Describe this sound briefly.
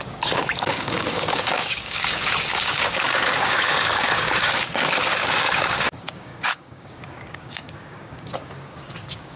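Water splashing and sloshing in a plastic basin as live mud crabs are scrubbed by hand.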